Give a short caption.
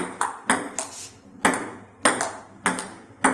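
Table tennis forehand rally.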